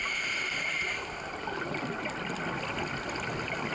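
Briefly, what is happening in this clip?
Scuba diver breathing through a regulator, heard through an underwater camera housing.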